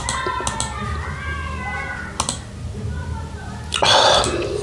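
A few faint clicks from working a computer, over quiet room tone, with a short rush of noise about four seconds in.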